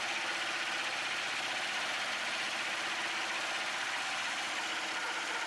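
Homemade wooden band saw mill running steadily, its blade cutting through a hard maple log about 15 inches wide.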